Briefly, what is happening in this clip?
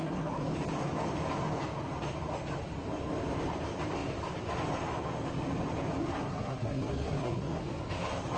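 Passenger train running along the track, heard from inside the carriage: a steady rumble of wheels on rail with clickety-clack over the rail joints.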